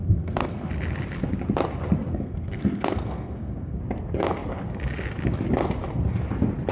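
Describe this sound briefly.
Fireworks going off.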